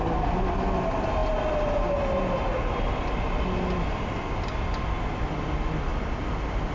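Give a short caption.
Mumbai Metro train running into the station: a rumble of wheels and motors that swells.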